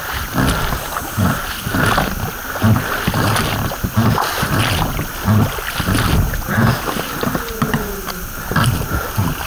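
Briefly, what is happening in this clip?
Inflatable rubber boat being rowed and pulled by hand through shallow, weedy marsh water.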